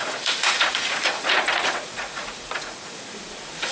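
Paper handouts rustling as sheets are lifted, turned and shuffled, giving a quick run of crisp rustles and clicks over the first two seconds that thins out to a few faint ones.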